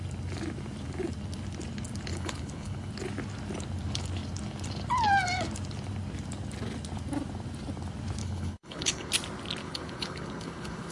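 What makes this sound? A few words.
kitten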